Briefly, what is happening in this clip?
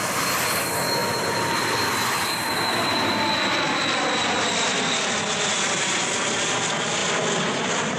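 Tupolev Tu-134A-3 jet airliner flying low over on landing approach, its two Soloviev D-30 turbofans giving a loud, steady jet roar. A high whine in it drops slowly in pitch as the aircraft passes over and moves away.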